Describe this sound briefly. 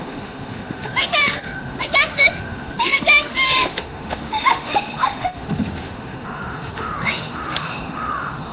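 Short shouted commands to a small dog running an agility course, with the dog barking a few times; the loudest bursts come in clusters, and a steady high-pitched whine runs underneath.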